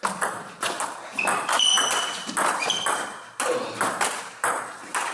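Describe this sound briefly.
A fast table tennis rally.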